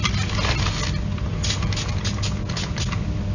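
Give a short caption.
A cloth rubbing and scraping on a metal shaft-seal ring as gloved hands wipe it.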